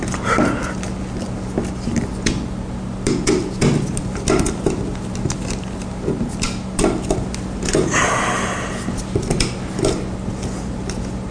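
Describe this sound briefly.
Hex screwdriver tightening screws into metal brackets on an aluminium extrusion chassis: scattered small metallic clicks and taps, a few of them louder, over a faint steady hum.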